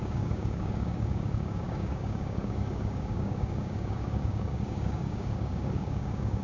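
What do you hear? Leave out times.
Single-engine light aircraft's piston engine and propeller droning steadily, heard inside the cockpit during the approach to landing.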